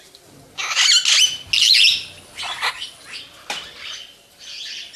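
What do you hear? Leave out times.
Several birds calling.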